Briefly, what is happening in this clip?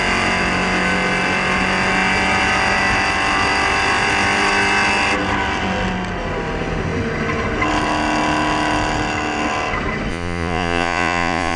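Porsche 944 Spec race car's four-cylinder engine running hard at racing speed, its pitch climbing as it pulls through the gears, broken several times by short lifts off the throttle for shifts and braking.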